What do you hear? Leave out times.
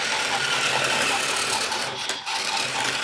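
Battery-powered Thomas toy engine's small electric motor and plastic gears whirring with a fast, even clicking as it runs on plastic track.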